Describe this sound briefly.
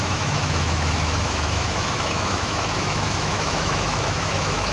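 Steady rush of moving, splashing water in a koi holding tank, with a low rumble underneath that swells and fades.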